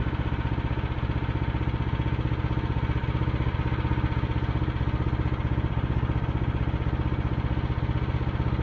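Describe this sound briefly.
Portable bandsaw sawmill's small gas engine running steadily at a constant speed.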